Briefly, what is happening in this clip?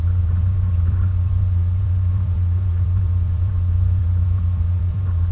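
Steady low electrical hum, unchanging throughout, with no other sound.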